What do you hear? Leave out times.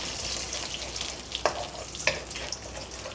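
Eggs sizzling in hot oil in a wok, a steady hiss.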